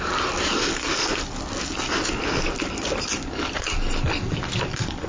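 A close-miked bite into a soft burger at first, then quiet chewing of the mouthful with scattered small wet mouth clicks.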